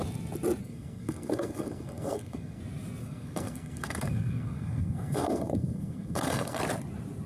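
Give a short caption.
Mud-caked plastic toy cars being picked up from a plastic basket and set down on a wet board: irregular clicks, knocks and short scrapes of plastic on plastic and on the board.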